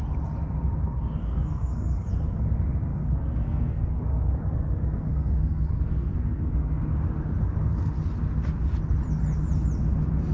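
Outdoor wind rumbling steadily on the microphone. A few short, high chirps, likely from a small bird, come twice.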